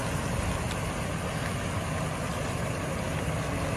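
2001 Toyota Land Cruiser's engine idling steadily, a low, even sound.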